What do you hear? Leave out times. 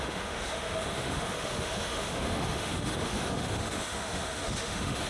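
Steady wind and road noise on a bicycle-mounted action camera at racing speed: air rushing over the microphone with tyre and drivetrain hum, loud and unbroken, with a faint steady whine.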